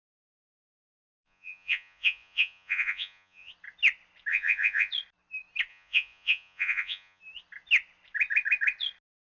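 Parrot chirping: strings of short, high chirps and quick trills, starting about one and a half seconds in, the same phrase heard twice over.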